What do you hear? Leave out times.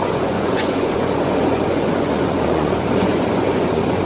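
Steady, loud machine drone with a low hum underneath.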